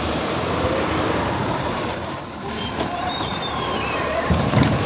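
Front-loading garbage truck running close by: a steady engine and hissing noise, with faint high squeals about three seconds in and a low thump near the end.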